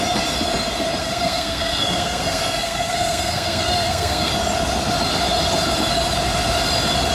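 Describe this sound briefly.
BNSF freight train's cars rolling past close by: a loud, steady rumble with a continuous high squeal from the wheels on the rail.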